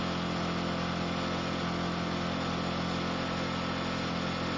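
Bajaj Pulsar NS 200's single-cylinder, liquid-cooled engine idling steadily, run to circulate distilled flush water through the cooling system.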